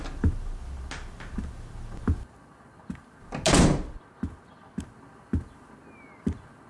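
Wooden front door: clicks and knocks of the handle and lock as it opens, then shut with a loud thud about three and a half seconds in, followed by four footsteps on a hard floor.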